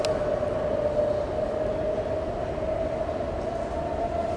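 BART train running with a steady whine over a low rumble, the whine rising slightly in pitch toward the end.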